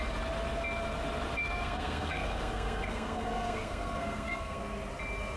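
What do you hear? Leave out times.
A pair of Norfolk Southern diesel locomotives running light, with a steady low rumble and an engine tone that rises and falls as they pass.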